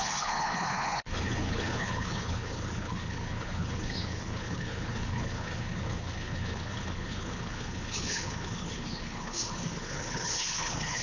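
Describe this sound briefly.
Toyota 4K four-cylinder carburetted engine idling steadily, heard close with the hood open, with scattered light ticks.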